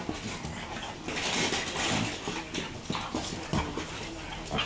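A pug puppy and an Akita-cross dog play-fighting on a laminate floor: irregular scuffling and snuffling, with a few sharp clicks, the loudest a little before four seconds in.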